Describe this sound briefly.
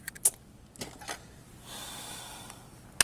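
Hands working at a small taped cosmetic package: scattered sharp clicks and snaps of the packaging.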